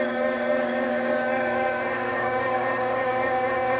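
Grizzly G0765 mini-lathe running steadily at about 205 rpm, its motor and drive giving an even whine made of several steady tones.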